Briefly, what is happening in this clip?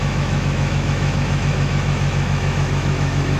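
Steady low machine hum, unchanging in pitch and level.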